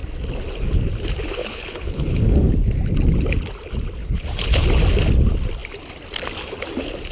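Strong wind buffeting the microphone over sloshing shallow water, with a burst of splashing about four and a half seconds in as a hooked striped bass is pulled out of the water. A single sharp click follows near the end.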